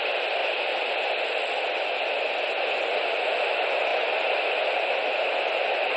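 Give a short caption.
Steady, even hiss with no calls or distinct sounds.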